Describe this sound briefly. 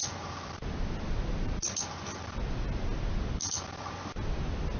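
Computer mouse clicking.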